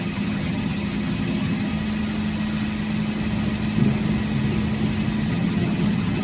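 A steady mechanical hum with one constant low tone held throughout, with a little more strength about four seconds in.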